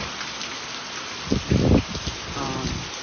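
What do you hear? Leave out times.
Rain falling steadily, a continuous patter and hiss.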